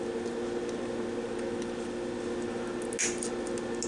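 A single sharp snip about three seconds in as flush-cut snips clip a clear plastic part off its sprue, over a faint steady hum.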